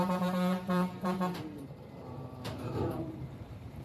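Heavy truck's horn sounding one steady-pitched blast with a few brief breaks, lasting about a second and a half, over the truck's engine.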